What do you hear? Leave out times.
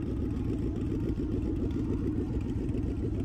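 Car engines revving. A steady rumble runs first.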